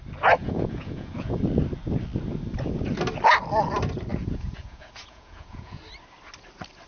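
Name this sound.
dog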